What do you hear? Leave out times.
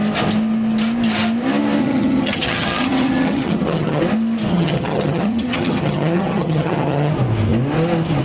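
Toyota Corolla FX-GT rally car's four-cylinder engine heard from inside the cabin under hard acceleration.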